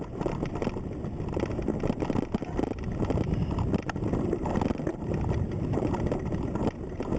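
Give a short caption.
Mountain bike rattling and jolting over a rough dirt trail, its frame noise carried straight into a handlebar-mounted camera: a dense clatter with many sharp knocks.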